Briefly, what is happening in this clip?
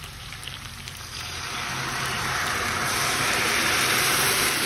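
Red wine poured into a hot sauté pan of frying chicken and vegetables, the pan sizzling and crackling.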